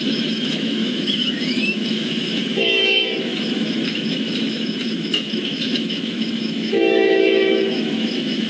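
Nathan K5LA five-chime horn on a GE D9-40CW locomotive sounding two blasts about four seconds apart, the second one longer, over the steady rumble of the Roadrailer train rolling through the crossing.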